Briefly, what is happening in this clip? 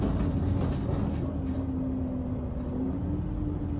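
Optare Solo SR bus heard from inside the cabin while driving: the engine and drivetrain drone under load, their note sagging and climbing as the bus changes speed, over steady road noise.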